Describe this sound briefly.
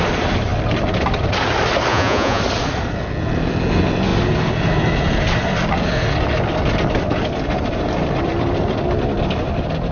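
Volcon Grunt electric motorbike riding on a gravel road: the motor's whine glides up and down in pitch with speed, over a constant rush of wind and tyre noise.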